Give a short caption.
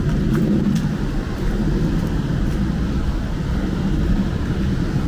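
A steady low rumble of outdoor background noise, with a few faint light ticks over it.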